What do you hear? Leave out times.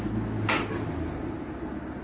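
A knife knocks sharply on a cutting board as pumpkin is peeled and cut.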